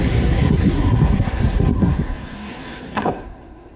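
Electric quadcopter motors and propellers running inside a foam Hiller ring platform, with a steady whine and repeated knocks as the unstable craft bumps along the ground; the motors cut off suddenly a little after three seconds in. The instability came from a loose gyro wire.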